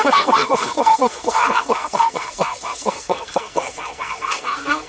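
Small puppy yelping in quick, short, falling cries, about four or five a second, while being washed under a hose; the cries thin out after about four seconds.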